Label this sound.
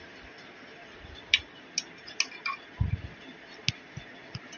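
multimeter probe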